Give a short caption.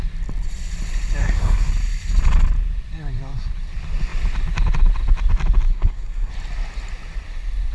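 Wind buffeting the microphone, a low rumble that swells and fades in gusts, over small waves washing up on the beach.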